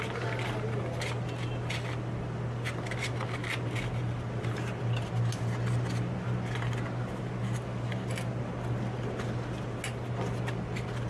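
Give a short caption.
Mini clothespins being unclipped from a folded paper clover and the stiff paper handled, giving scattered small clicks and rustles over a steady low hum.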